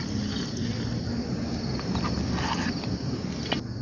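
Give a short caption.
Night insects such as crickets keep up a steady high-pitched chirring throughout.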